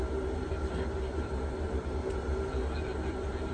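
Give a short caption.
Cabin sound of a De Havilland Dash 8-400 turboprop rolling along the runway: a steady engine and propeller drone over a heavy low rumble of wheels and airframe.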